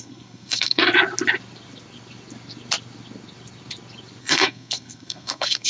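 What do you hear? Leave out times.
Small piece of sticky-note paper being folded and creased by hand: faint, scattered rustles and crinkles.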